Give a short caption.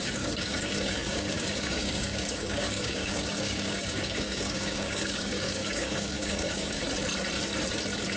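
Aquarium water falling in from the filter return and splashing into the tank: a steady trickling and bubbling that runs on without a break.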